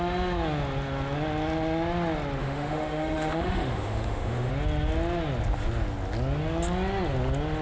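A small engine running steadily at high speed, its pitch dipping and recovering several times: briefly near the middle, and twice more in the second half.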